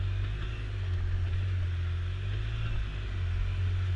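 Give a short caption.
Polaris Ranger 6x6 utility vehicle's engine running under way over rough, tussocky ground, heard from inside the cab.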